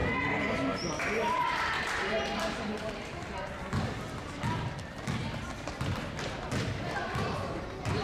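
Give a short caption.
A basketball dribbled on a wooden gym floor, repeated bounces under a steady hubbub of spectators' and coaches' voices echoing in the gym.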